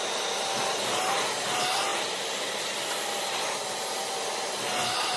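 Dyson ball upright vacuum cleaner running as it is pushed over carpet: a steady rush of air with a constant high whine.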